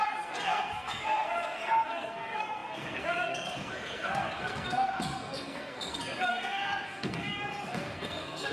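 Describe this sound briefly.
Basketball being dribbled on a hardwood gym floor over steady crowd and bench voices.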